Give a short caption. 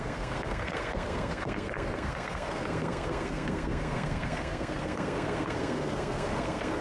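Wind buffeting the microphone and water rushing past the hull of an Impulse 26 sailboat under way, with scattered light clicks.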